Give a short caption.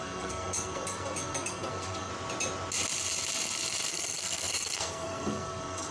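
Stick (arc) welding on a steel paving-block mould: a few light clicks.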